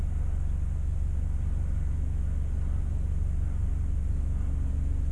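Steady low rumble of a widebeam canal boat's engine as the boat cruises under power, cutting off suddenly near the end.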